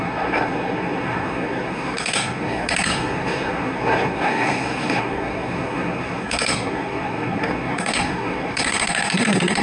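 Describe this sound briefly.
Handheld fiber laser welder firing on 4 mm stainless steel sheet.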